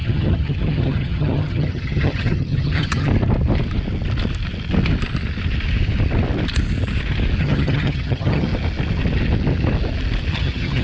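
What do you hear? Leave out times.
Wind buffeting an action camera's microphone as a mountain bike rides fast down a dusty dirt trail, with tyre noise and the bike clattering over bumps in a few sharp knocks.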